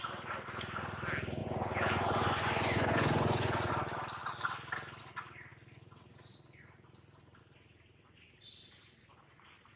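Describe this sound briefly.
Small songbirds chirping and twittering throughout in quick, high calls.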